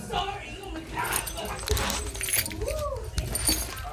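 A British Shorthair kitten crying out while play-fighting with a hand, over rubbing and scuffling noise from the handling. There are short cries early on and one rising-then-falling cry about three seconds in.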